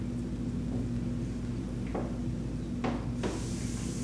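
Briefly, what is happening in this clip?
Bath bomb fizzing in a tub of water.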